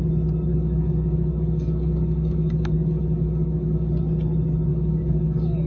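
Steady drone of an Airbus A320's engines heard inside the cabin, with even low tones that neither rise nor fall. A faint click sounds about three seconds in.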